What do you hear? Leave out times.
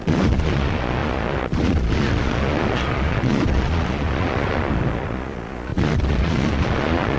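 Battle sounds on an old newsreel soundtrack: machine-gun and cannon fire with explosions in dense succession.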